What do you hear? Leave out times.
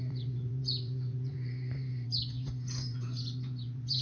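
Birds chirping in many short, high notes in quick succession, over a steady low hum.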